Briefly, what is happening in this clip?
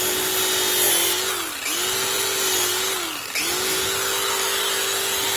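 DeWalt angle grinder running at a steady pitch while it is worked against soft, rotted wood in a black walnut slab, clearing out the softwood.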